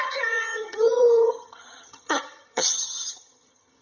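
A young child's high-pitched, drawn-out sung "aaah", wavering in pitch for about a second and a half, then a short breathy hiss about three seconds in.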